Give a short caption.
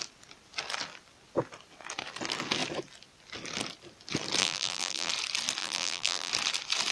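Thin clear plastic bag being crinkled and scrunched in the hands, close to the microphone: spells of dense crackling with sparser crackles in between.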